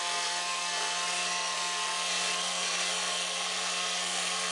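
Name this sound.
blender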